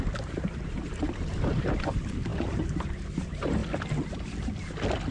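Wind buffeting the microphone and water sloshing around a drifting jet ski, with a low steady hum underneath and scattered irregular splashes and knocks.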